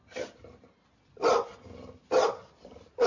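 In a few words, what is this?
dog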